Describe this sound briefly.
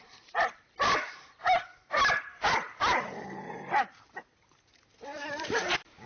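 Dog barking and whining: a run of sharp barks mixed with long, wavering, high-pitched whines.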